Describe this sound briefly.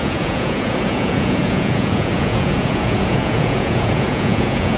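Automatic rollover car wash running: a large rotating brush scrubs over a car's body while water sprays, a steady rushing noise.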